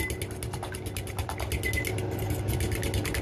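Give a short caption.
Metal fork beating a raw egg in a ceramic bowl, clicking rapidly and evenly against the bowl.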